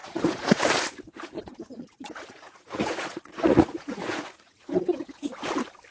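Pool water splashing and sloshing in repeated bursts as people wade and swim in a small above-ground pool, with voices between the splashes.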